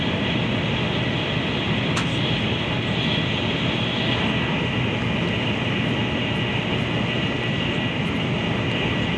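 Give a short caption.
Steady cabin running noise of a Taiwan High Speed Rail 700T train at speed: a dense low rumble of wheels and air, with a thin steady high tone over it.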